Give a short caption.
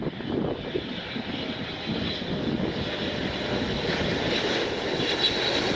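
Boeing 777-300ER's twin GE90 turbofan engines on final approach to land.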